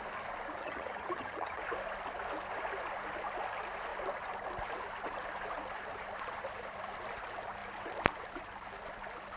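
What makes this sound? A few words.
water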